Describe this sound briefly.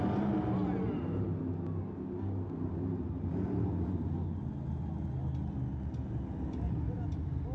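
Monster trucks' supercharged V8 engines revving hard during a race.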